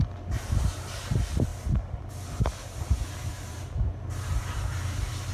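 Arno Ultra Silence Force electric fan running, a steady rush of air over a low hum; the air hiss drops out briefly twice, about one and a half and three and a half seconds in. A few soft knocks sound in between.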